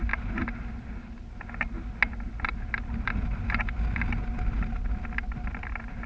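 Wind rushing over the microphone of a camera carried by a paraglider pilot in flight: a steady low rumble, with irregular light ticks and clicks over it.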